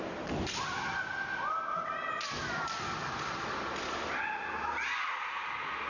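Kendo competitors' kiai: drawn-out, high-pitched shouts, several rising in pitch, with sharp cracks of bamboo shinai strikes and stamping feet about half a second in and again about two and a half seconds in, echoing in a large hall.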